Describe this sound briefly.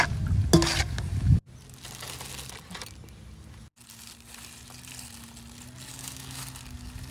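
Wet squishing of beef liver pieces being stirred and handled in a thick chilli marinade in a steel bowl, with plastic glove crinkling.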